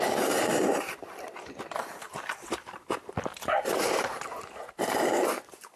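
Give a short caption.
A person eating cup ramen up close: about six loud slurps of noodles, with wet chewing and crunching between them.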